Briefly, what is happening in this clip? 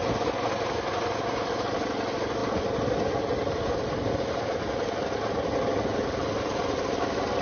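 Small cultivator engine fitted to a 1963 IZh motorcycle, running steadily as the bike rides along.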